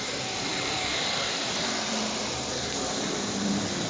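HO-scale Tyco diesel locomotives, an F7 and a GP20, running on the layout track: a steady whirring drone of motors and wheels on rail, with one small click about three seconds in.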